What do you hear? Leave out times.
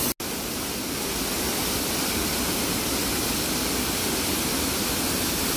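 Loud, steady rush of a waterfall and mountain stream pouring over rocks.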